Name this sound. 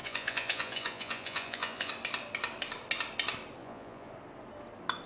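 spoon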